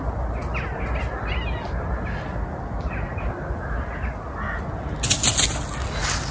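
A cat squeaking: a series of short, high squeaks about a second apart. Near the end a brief burst of rustling and crunching on leaf litter.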